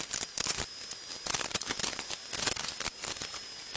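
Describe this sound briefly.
Irregular light clicks, scrapes and small knocks of metal parts being handled as an ER20 collet holder is fitted to the milling machine's dividing head and the tap blank is set in the collet.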